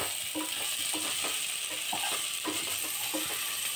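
Slotted wooden spatula stirring and scraping rice and green peas frying in a metal pot, with irregular scrapes and light knocks over a steady sizzle.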